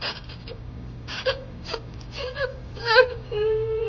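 A young woman crying: a run of short, sharp sniffing and gasping breaths, then a long sob held on one note near the end.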